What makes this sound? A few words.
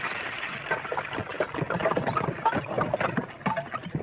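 lava flow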